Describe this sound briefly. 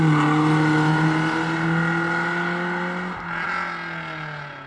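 BMW E46 rally car at full throttle on a special stage: the engine's pitch climbs through each gear and drops at every upshift, with tyre squeal as it slides through corners. The sound comes in several separate runs that cut off suddenly.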